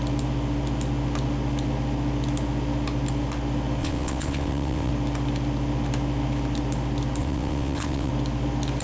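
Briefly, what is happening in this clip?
Computer keyboard and mouse clicking in scattered single presses over a steady low hum.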